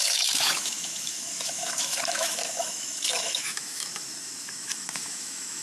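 Water poured from a plastic bottle into a camping pot of creamy sauce for about a second. A spoon then stirs in the metal pot, with a few light clicks.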